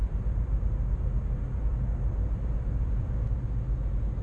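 Steady road and engine noise inside a Škoda car's cabin cruising at motorway speed: an even, low rumble of tyres, wind and engine.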